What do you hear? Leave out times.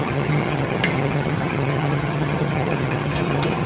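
A few light clicks and taps of a metal spoon against a small aluminium mould as soaked basil seeds are spooned in, over a steady low hum.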